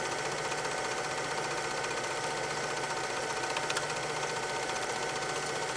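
8 mm film projector running, a steady mechanical whirr and clatter with a constant hum.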